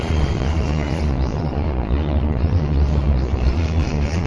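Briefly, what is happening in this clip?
Outdoor ambience.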